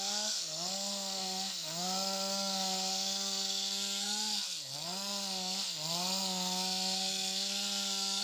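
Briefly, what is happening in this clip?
Two-stroke chainsaw cutting into the trunk of a sengon (albizia) tree at full throttle, its engine note dipping briefly each time the chain is loaded in the cut.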